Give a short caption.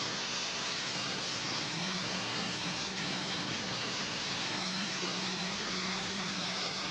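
Mark VII Aquajet GT-98 rollover car wash working over a pickup truck: a steady rushing hiss with a faint low hum underneath.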